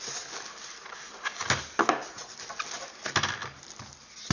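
Plastic wrap crinkling and foam packing end caps rubbing as they are pulled off a boxed bathroom scale, with a few short knocks from handling.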